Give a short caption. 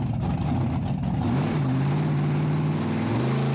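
A 1500-horsepower monster truck engine, heard from inside the cab. It idles steadily, revs up with a rising pitch.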